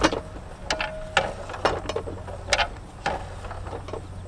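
Bosch GCM12SD miter saw's axial-glide arm being slid in and out by hand, its knuckle joints giving a string of separate clicks and knocks, with a brief squeak about half a second in. The knuckle's set screws have just been tightened to give the glide some resistance.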